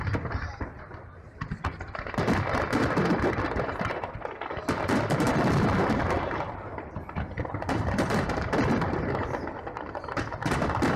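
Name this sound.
fireworks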